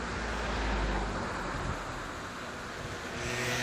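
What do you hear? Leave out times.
Steady rush of a shallow river.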